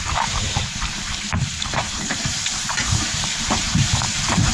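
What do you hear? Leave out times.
Stone pestle rubbed and rocked over a flat grinding stone (silauto and lohoro), crushing chilies and small local tomatoes into achar.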